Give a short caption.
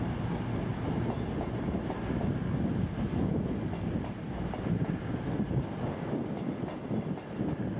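A train moving along the track, its wheels clattering over the rails.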